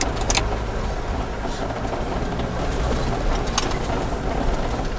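Four-wheel-drive vehicle driving on a rough dirt track: a steady low engine and road drone, with a few short clicks and rattles near the start and again a little before four seconds in.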